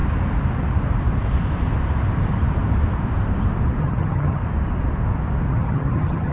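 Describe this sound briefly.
Steady low outdoor rumble with a fluttering level.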